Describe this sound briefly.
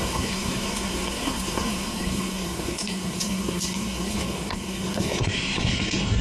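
Chopped bacon frying in a stainless steel skillet: a steady sizzle with scattered sharp pops of spitting fat.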